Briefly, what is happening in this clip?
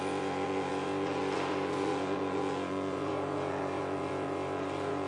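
Induction heater running while it heats an aluminium electric motor housing: a steady hum made of several fixed tones over a hiss, unchanging throughout.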